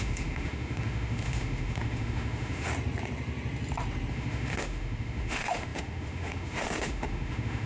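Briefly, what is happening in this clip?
Brown packing tape being peeled and a cardboard tube parcel handled and unwrapped by hand: scattered crackles and rustles.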